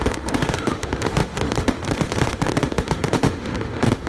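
Fireworks going off in rapid volleys of sharp bangs, many a second, with one louder boom about four seconds in and a faint short whistle about a second in.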